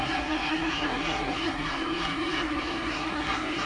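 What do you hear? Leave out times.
Motor drive of a Siemens E.CAM gamma camera gantry moving its detector heads into the collimator-change position.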